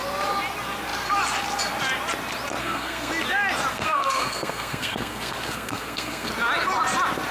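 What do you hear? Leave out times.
Outdoor amateur football match.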